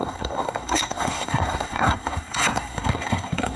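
Hands opening a cardboard hanger box of trading cards and pulling out the card packs: irregular rustling, scraping and sharp clicks, the loudest snap about half a second in.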